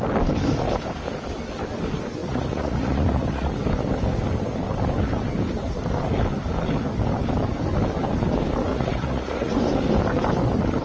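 Strong wind buffeting the microphone: a loud, uneven rumble.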